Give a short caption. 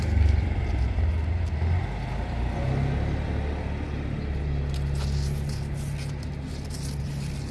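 A steady low motor hum, like an engine running nearby.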